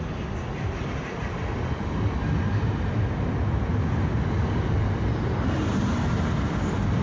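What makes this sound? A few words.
train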